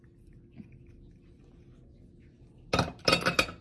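A quick cluster of about four sharp clinks and knocks, a utensil striking a glass mixing bowl, about three seconds in and lasting under a second. Before it there is only a faint steady hum.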